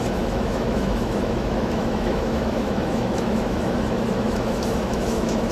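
Steady background hum of room noise, with a few faint short scratches in the middle.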